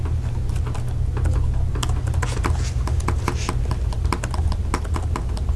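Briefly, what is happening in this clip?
Many light, irregular clicks and taps at a desk, like keyboard typing, over a steady low hum.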